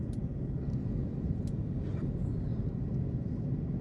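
Steady low drone of airliner cabin noise, engines and rushing air heard from inside the cabin during descent, with a few short sharp clicks or rattles over it.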